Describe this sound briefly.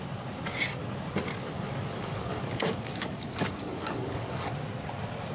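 Utensils clinking and scraping against pots and dishes during camp cooking.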